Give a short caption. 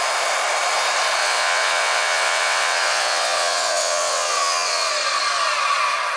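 Tool post grinder's electric motor and belt-driven spindle switched on, spinning up quickly and running at speed with a steady high whine.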